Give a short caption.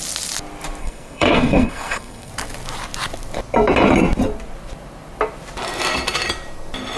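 A series of separate kitchen handling sounds: a knife sawing through a crisp toasted sandwich on a ceramic plate with cutlery scraping and clinking, and short knocks and rustles of bread and toppings handled on a wooden board.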